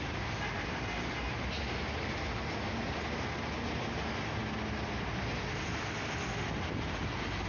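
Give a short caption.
Steady street traffic from cars and motor scooters driving past below: a continuous deep engine and tyre rumble.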